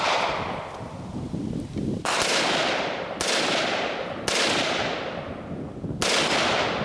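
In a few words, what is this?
rifle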